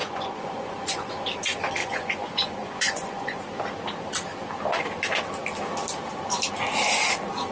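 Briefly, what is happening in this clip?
Close-up eating sounds of someone gnawing and sucking on sauce-covered chicken feet and rice cakes: irregular wet smacks and clicks of lips and teeth.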